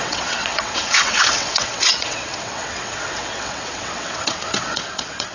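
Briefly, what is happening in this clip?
Large kitchen knife chopping through firm, unripe hog plums and striking a wooden chopping block.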